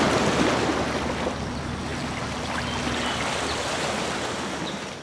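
Water rushing and splashing along a moving boat's hull under a faint low hum, fading out near the end.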